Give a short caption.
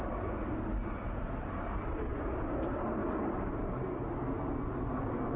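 Deep, steady roar of a Boeing 737-200's two Pratt & Whitney JT8D low-bypass turbofans at takeoff power as it climbs out, with a constant low rumble underneath.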